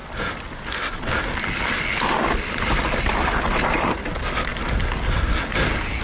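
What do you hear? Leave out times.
Mountain bike rolling fast down a dirt trail: wind buffeting the camera microphone and tyre rumble, broken by frequent knocks and rattles from the bike over bumps.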